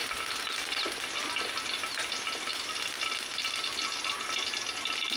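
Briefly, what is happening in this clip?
Wood fire in an outdoor cinder-block stove crackling and sizzling, with sharp pops here and there.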